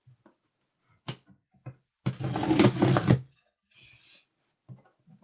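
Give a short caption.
Cardboard subscription box being opened and its contents handled: irregular bursts of rustling and scraping, with a few sharp clicks and knocks between quiet gaps.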